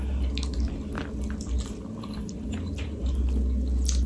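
Close-miked chewing of food, with many small wet mouth clicks and smacks, over a low steady hum.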